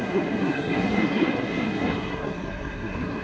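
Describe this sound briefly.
Train running through a station.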